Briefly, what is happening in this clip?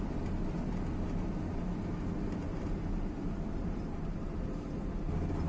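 Motor vehicle engine and road noise heard from inside the cab while driving, a steady low hum.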